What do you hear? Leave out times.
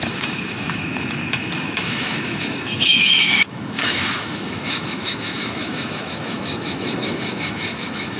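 A flat metal spatula clicking and scraping against a roti on a tawa.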